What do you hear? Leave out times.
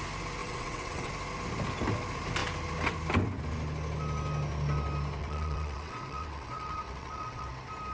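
Iveco side-loader garbage truck running, its engine and hydraulics working the automated arm as it dumps a wheelie bin.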